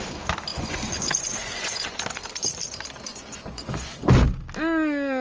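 Clattering and rustling of handling inside a car, with keys jingling, then a heavy thump about four seconds in. Near the end a voice holds one long note that slowly slides down in pitch.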